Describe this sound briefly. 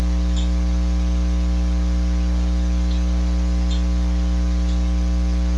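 Steady electrical mains hum with a stack of overtones in the recording, with a few faint clicks scattered through it.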